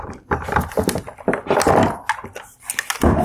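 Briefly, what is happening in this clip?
Wire harness being pulled out of a plastic Hyundai Tucson headlight housing: an irregular run of clicks, scrapes and rattles of clips and wires against the hollow plastic shell.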